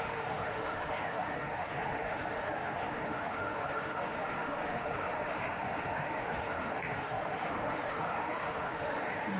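Steady rush of heavy rain falling onto standing floodwater, with water gushing from a drain pipe through a wall.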